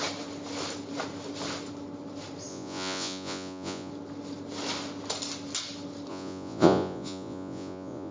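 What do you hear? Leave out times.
A camp cot's rail being slid through the sleeve along the edge of its canvas bed: the fabric rustles and scrapes against the pole, with light knocks from the rails.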